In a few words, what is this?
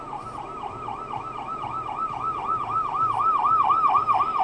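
siren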